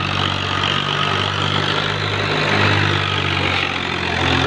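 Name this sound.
tractor thresher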